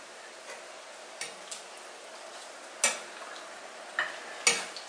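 A metal spoon clinking and scraping against a ceramic rice bowl as a child eats, a few scattered light clinks, the loudest about three seconds in.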